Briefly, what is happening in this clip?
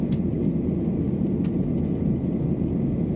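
Steady roar of a jet airliner's cabin in flight, engine and airflow noise heard from a window seat, low and unchanging.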